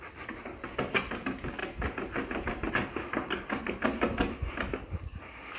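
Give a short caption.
A wad of cotton waste rubbed hard back and forth over an acrylic car headlight lens, a quick scrubbing rhythm of many short strokes, to buff polishing compound off the sanded lens.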